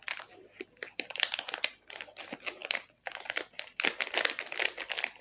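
Plastic wrapping crinkling and crackling in irregular bursts as it is handled and folded by hand around a small circuit board.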